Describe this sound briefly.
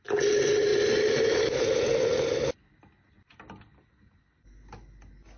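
A series of kitchen sounds at a gas hob with a glass teapot.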